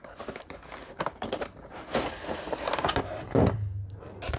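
Cardboard box and clear plastic packaging tray being handled and pulled apart: scattered rustling, scraping and small clicks, with one sharper knock about three and a half seconds in as a piece is set down on the table.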